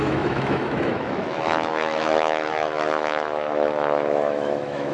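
Piston engine and propeller of a single-engine high-wing light aircraft droning steadily as it flies past overhead, loudest a little before halfway through.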